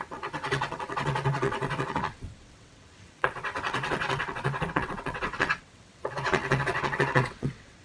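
A coin scraping the scratch-off coating from a paper lottery ticket on a table, in three bursts of rapid scratching, each about two seconds long, with short pauses between them.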